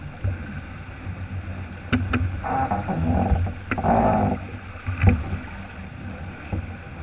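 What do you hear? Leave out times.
Wind buffeting a small action-camera microphone over water rushing along the hull of a sailboat under sail, a steady low rumble and hiss.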